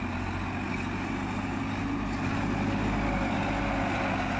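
Sonalika DI 740 tractor's diesel engine pulling hard under load as the tractor drives through deep paddy-field mud on plain tyres without cage wheels. It runs steadily and gets slightly louder about halfway through.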